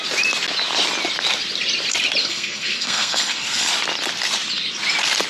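Dry leaves and pine cones rustling and crackling as a hand rummages through leaf litter between stones, in a string of short irregular clicks with the sharpest about five seconds in. Small birds chirp briefly now and then behind it.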